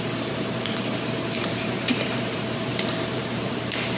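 A few short, sharp clicks and taps from the drill team, about one a second, over a steady hum; the sharpest click comes at the very end.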